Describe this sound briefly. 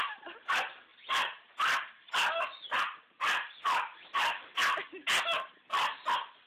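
Boston Terrier barking over and over in short, sharp barks.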